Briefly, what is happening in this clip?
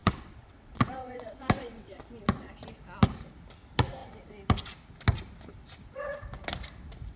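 Basketball bouncing on a concrete driveway: dribbling.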